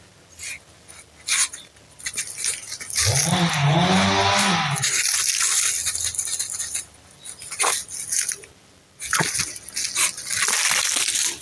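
Dachshund puppy digging in dry garden soil: claws scraping and crunching through the dirt in short scratchy bouts, busiest near the end. About two and a half seconds in, a low, drawn-out two-part moan is heard.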